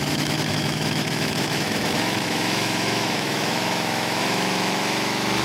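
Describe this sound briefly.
Super modified two-wheel-drive pulling truck's engine running hard under load on a pull.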